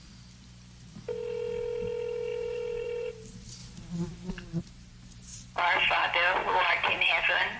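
Telephone ringback tone: one steady ring of about two seconds as a call is placed. The call then connects and a voice comes on the line about five and a half seconds in.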